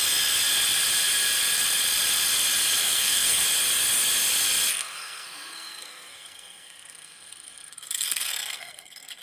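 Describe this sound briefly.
Angle grinder with a cut-off disc cutting through a steel pedal bracket clamped in a vise, giving a loud, steady, high-pitched whine.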